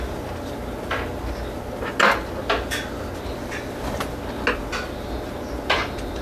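Scattered sharp clicks and taps of a small screwdriver and a plastic thermostat base plate being fitted and fastened to the wall, the loudest one about two seconds in, over a steady low hum.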